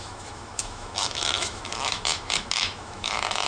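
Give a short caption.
Packaging being opened by hand: several short bursts of rustling and tearing.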